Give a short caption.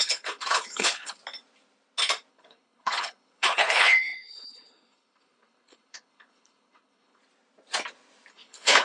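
Irregular metallic clicks and clinks of a spanner and the quill return-spring housing being worked against a drill press's metal head while the spring tension is set.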